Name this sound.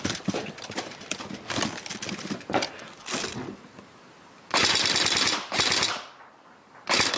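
airsoft gun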